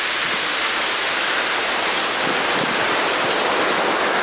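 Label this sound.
wind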